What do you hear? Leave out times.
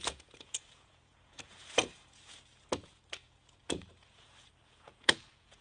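Small axe chopping a dead branch.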